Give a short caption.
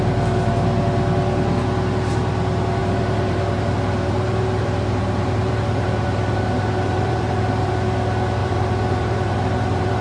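Four Eminence Gamma 15A 15-inch woofers in two Kustom KSE-215H cabinets, driven with a 15 Hz sine wave at 525 watts each, pump their cones near their mechanical excursion limit (Xlim). They make a steady low drone, along with the whir of the hot Class H amplifier's cooling fan.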